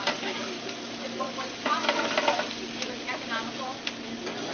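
Chopped cabbage and bacon fat sizzling in a hot steel sauté pan while being stirred with a metal ladle, with a few short clicks of the ladle against the pan.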